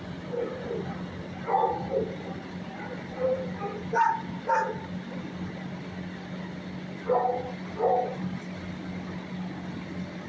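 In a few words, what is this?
dog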